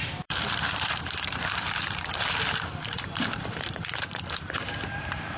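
Mussel shells clicking and clattering against each other as hands scoop through a basketful of them. A dense run of clicks starts about half a second in and thins out near the end.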